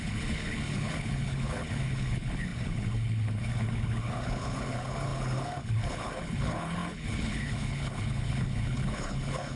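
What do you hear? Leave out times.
Rally car engine at full throttle, revving hard up through the gears and dropping on each gear change and each lift for a corner, so its pitch climbs and falls again and again.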